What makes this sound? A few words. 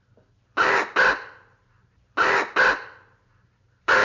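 raven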